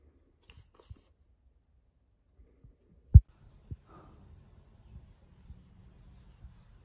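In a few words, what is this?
bird chirps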